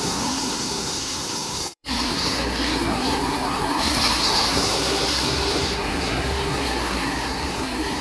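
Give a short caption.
Steady rushing machine noise from a hand car wash at work, with a low rumble underneath.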